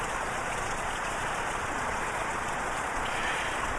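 Steady, even rushing noise of running water, without change or break.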